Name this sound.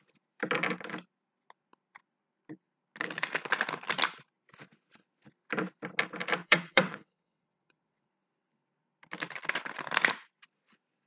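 playing cards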